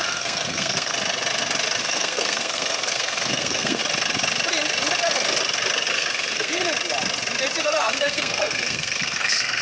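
A customized jeep's engine running at low speed as it crawls over dirt mounds off-road, with people talking in the background.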